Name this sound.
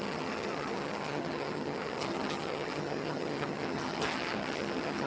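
forging press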